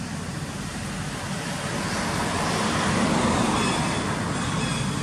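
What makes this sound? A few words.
road vehicle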